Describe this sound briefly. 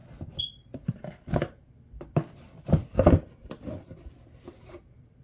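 Hands working the lid off a rigid cardboard box: irregular scrapes, rubs and knocks as it is wiggled loose.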